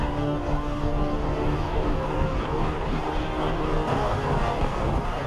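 Yuki Margherita scooter's small engine, bored out from 50cc to 80cc, running steadily at cruising speed under heavy wind and road rumble; its note shifts slightly about four seconds in.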